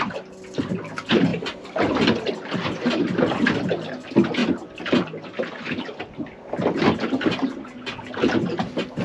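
Water lapping and slapping against the hull of a small boat at sea, an irregular run of small splashes.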